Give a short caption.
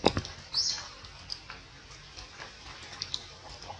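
Twigs and leaves rustling and snapping as a macaque moves on a tree branch, with scattered clicks.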